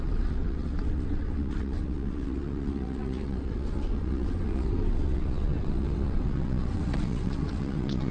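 81-740.4 Rusich metro train running: a steady low rumble with scattered faint clicks and rattles.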